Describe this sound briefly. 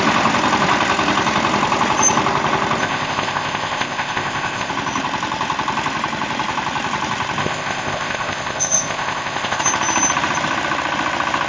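Buivol 18 hp mini tractor's engine running steadily under load while its rear rotary tiller churns the soil.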